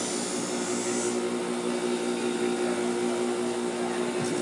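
Bench grinder motor running with a steady hum while a machete blade is ground against the wheel; the high grinding hiss is strongest for about the first second, then lighter.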